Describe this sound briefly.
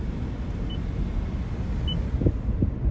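Steady rumble of road and engine noise heard from inside a moving car.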